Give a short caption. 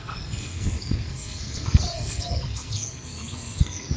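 Many small birds chirping and twittering with quick high whistled notes, with a few lower short calls among them. A few low dull thumps stand out above the birds.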